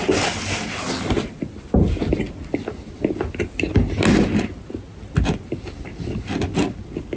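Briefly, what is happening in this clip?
A person biting into and chewing a ham and cheese sandwich on soft bread close to the microphone: irregular wet chewing and mouth sounds, with a couple of sharper clicks.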